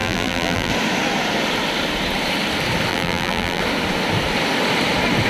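Small sea waves breaking into foam around rocks in the shallows at the shoreline, a steady wash of surf.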